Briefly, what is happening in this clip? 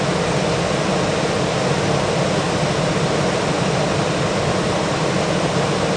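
Whitewater of river falls rushing steadily.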